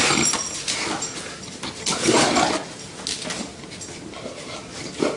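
A big dog making a few short vocal sounds while it is coaxed to jump for something held out to it, with a couple of sharp clicks near the end.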